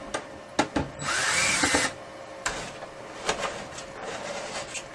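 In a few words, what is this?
cordless drill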